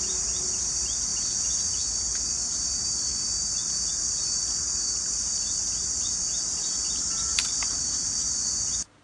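Steady, high-pitched chorus of insects, with a low rumble underneath and a single sharp click about seven and a half seconds in. It all stops abruptly about eight and a half seconds in.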